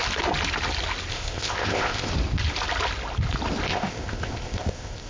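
A hooked fish splashing at the surface of a small pond as it is pulled in on a line, in a run of irregular splashes that stop about four and a half seconds in.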